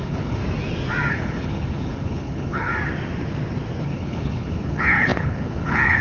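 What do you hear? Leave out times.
Crows cawing.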